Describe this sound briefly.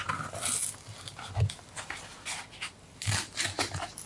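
A paperboard cream carton being opened by hand: the gable top crinkles and crackles as it is pried apart.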